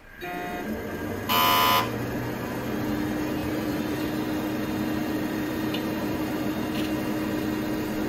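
Pentium PC powering on: fans and drives start whirring about half a second in, and a short beep sounds about one and a half seconds in. The machine then settles into a steady hum with a held tone, with a couple of faint ticks.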